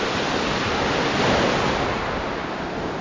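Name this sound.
ocean surf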